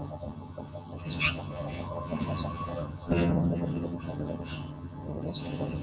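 A few short, high chirps, each falling in pitch and spaced a second or more apart, from a common quail. About three seconds in there is a brief, louder low rush of noise.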